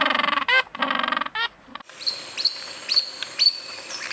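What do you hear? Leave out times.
Humboldt penguins braying.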